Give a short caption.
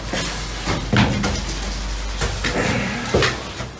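Footsteps and shuffling on narrow stone steps and floor, with scattered knocks and clatters, inside a small enclosed stone chamber.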